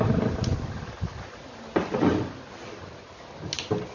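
Metal scooter centrifugal clutch assemblies knocking and clicking as they are picked up and set down on a wooden workbench: one knock about two seconds in, then a few light clicks and a sharper knock near the end.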